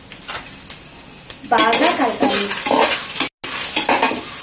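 Steel spatula stirring and scraping against an aluminium pot while a tempering of peanuts, spices, chillies and curry leaves sizzles in hot oil.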